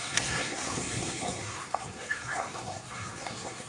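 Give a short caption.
A big pot of sweet potatoes boiling hard over a wood fire: steady bubbling hiss with frequent small crackles from the burning wood.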